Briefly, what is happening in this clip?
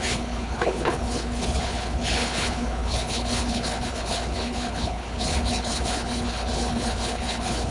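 Green chalk pastel being stroked along paper and fingers rubbing over it to blend the stem: a run of soft, irregular scratchy strokes.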